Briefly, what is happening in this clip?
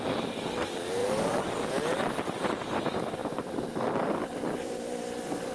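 Motorcycle engine heard from the rider's camera, running with wind rush and rising revs as it accelerates.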